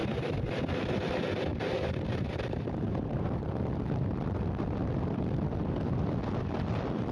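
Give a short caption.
Steady rush of wind buffeting the microphone, mixed with the rumble of mountainboard tyres rolling fast on asphalt.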